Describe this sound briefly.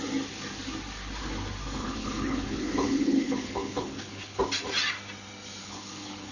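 Carving knife sawing through cooked pork and scraping and clinking on a stainless steel tray, with a carving fork holding the meat.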